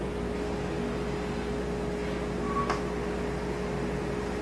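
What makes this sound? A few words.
room tone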